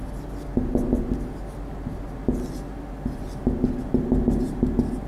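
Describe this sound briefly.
Marker pen writing on a whiteboard: short scratchy strokes in small clusters.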